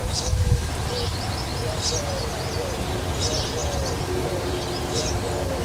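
Garden birdsong: short high chirping phrases recur about every second and a half, over low, short cooing notes.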